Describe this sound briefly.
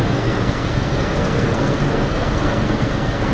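Car driving through a road tunnel, heard inside the cabin: steady engine and tyre noise with a constant low drone.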